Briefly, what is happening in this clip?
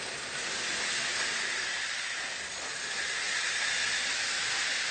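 HO-scale slot car trucks pulling long strings of hopper trailers around plastic slot track.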